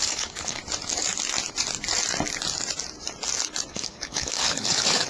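Foil trading-card pack wrappers crinkling and crackling as they are handled and crumpled, a continuous run of sharp crackles.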